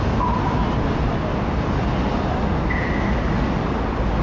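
Steady city traffic noise, an even low rumble, with a few faint short tones sounding briefly over it.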